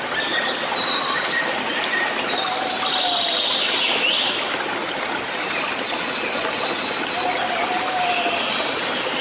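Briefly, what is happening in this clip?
Birds chirping over a steady sound of running water.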